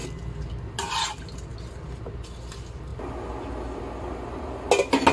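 Hands mixing marinated meat and potato chunks in a stainless steel pot, in a few short wet bursts. About two and a half seconds in, a steady whirr starts, the induction cooker's cooling fan, and near the end a glass lid clatters down onto the pot a couple of times.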